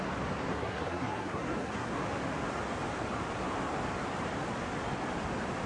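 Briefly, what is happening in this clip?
Steady, even rushing noise of wind and city street traffic.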